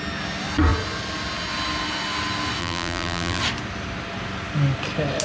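Cordless drill/driver with a Torx bit running a disc-rotor bolt in: a sharp knock just under a second in, a steady motor whine for a few seconds, then a quick burst of rapid clicking near the end as the clutch slips at its set torque.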